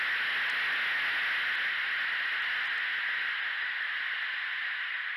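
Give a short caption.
Loud wind rush over a motorcycle-mounted camera's microphone at track speed, with the sport bike's engine faintly audible underneath as a slowly rising tone.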